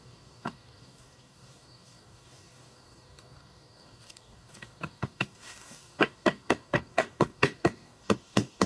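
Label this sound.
tile tapping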